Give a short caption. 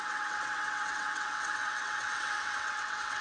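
Minitrix N-scale model of an SNCF BB 9200 electric locomotive running with its sound decoder on, played through the model's small loudspeaker. It gives a steady electric whine over a hiss at constant speed.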